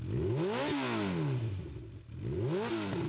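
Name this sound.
motorcycle exhaust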